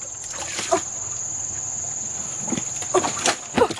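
Insects keep up a steady high-pitched buzz throughout. In the second half, water sloshes and splashes irregularly as hands work in shallow muddy water.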